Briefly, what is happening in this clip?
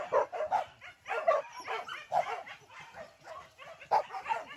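A pack of wild-boar hunting dogs yelping and barking in quick, overlapping calls that keep going without a break.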